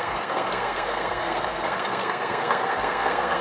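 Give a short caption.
The Smeg Manual Espresso Machine's built-in grinder grinding a double-shot dose of espresso beans straight into the portafilter, a steady, even grinding noise without a break.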